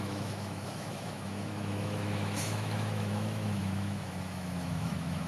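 Heavy diesel engine running under load, its pitch rising and falling as the revs change, with a brief hiss about two seconds in.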